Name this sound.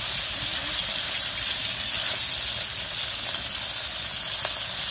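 frying fish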